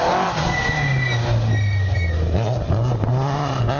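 Rally car engine running hard as it passes close by. The note drops about a second in, then climbs again near the end as it pulls away through the bend.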